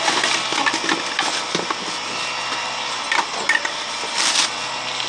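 A mason's trowel scraping and tapping against river stones and mortar, in short irregular clusters of clicks and scrapes.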